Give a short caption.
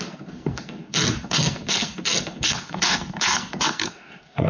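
Small hand ratchet backing out mounting screws.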